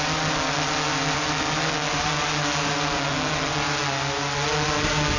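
Multirotor camera drone's propellers and motors humming steadily, heard close up through a microphone on the drone itself. The hum grows louder and rougher near the end as the drone comes down close to the road.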